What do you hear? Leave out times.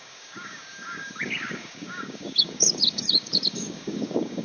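Meadow bunting singing.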